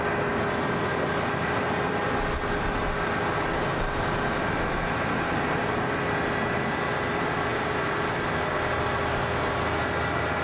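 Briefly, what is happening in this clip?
Truck's Caterpillar C7 diesel engine running steadily under load, powering the hydraulic digger auger on the knuckleboom crane as it bores into the soil.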